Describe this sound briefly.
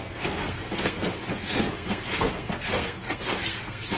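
Bedding fabric rustling in a run of irregular swishes as a comforter is worked into a duvet cover and the cover is lifted and shaken.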